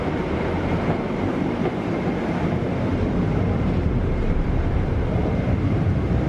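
Cabin noise inside a Scania K320UA articulated bus under way: a steady low engine and road rumble with the air conditioning running, and a faint steady high whine.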